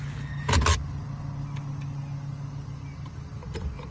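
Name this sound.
impact driver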